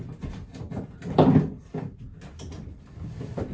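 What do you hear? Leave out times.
Knocks, bumps and rubbing from hands working inside a kitchen cupboard, feeding dishwasher hoses through the hole in the cupboard side.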